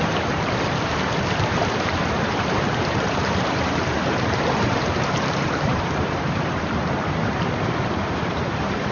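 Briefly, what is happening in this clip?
Creek water rushing steadily over rocks and small rapids.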